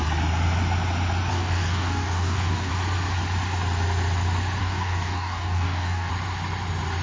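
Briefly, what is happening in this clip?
Komatsu D31P bulldozer's diesel engine running steadily with a heavy low drone, its higher noise swelling and sweeping up and down in pitch a few times.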